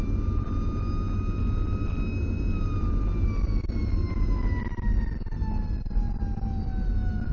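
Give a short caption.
Fire engine siren winding up to a high wail.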